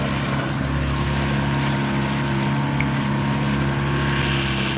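A 30-horsepower outboard motor on a small motorboat running steadily at cruising speed, with water rushing and splashing along the hull.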